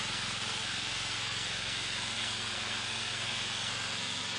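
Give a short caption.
Garden tractor engine of an International Harvester Cub Cadet running steadily, a constant low hum.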